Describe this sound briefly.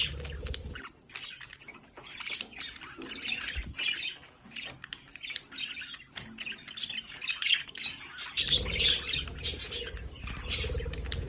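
A group of budgerigars chattering and warbling together in bouts, with quick high chirps and squawks overlapping.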